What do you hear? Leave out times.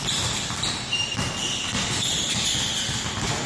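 Several basketballs bouncing irregularly on the court floor during dribbling drills, with short high sneaker squeaks in between, in a large gym hall.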